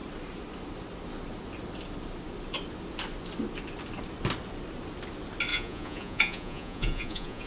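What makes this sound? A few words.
fork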